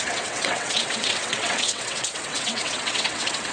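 Heavy rain falling steadily: a dense, even hiss made of countless fine drop patters.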